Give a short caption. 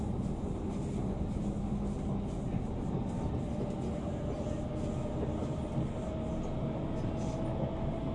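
Interior running noise of a Kawasaki Heavy Industries C151 metro train under way.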